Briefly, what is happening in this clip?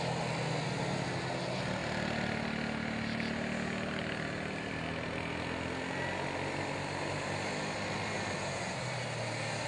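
Several small ATV (quad) engines racing around a dirt oval. Their engine notes overlap and rise and fall as the quads accelerate and pass.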